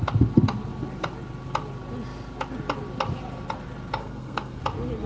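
Dholak tapped lightly in a slow, even beat of about two sharp strokes a second, with one deeper bass stroke about half a second in.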